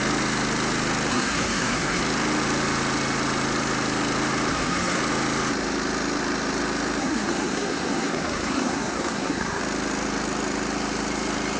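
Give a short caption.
Wood-Mizer LT15 Wide portable bandsaw sawmill running under load, its band blade cutting lengthwise through a 28-inch cottonwood log.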